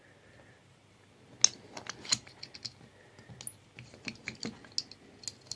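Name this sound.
connector clamp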